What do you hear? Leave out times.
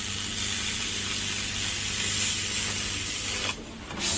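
TIG Brush electrochemical weld cleaner hissing steadily as its fluid-fed brush is run along a TIG weld, over a low hum.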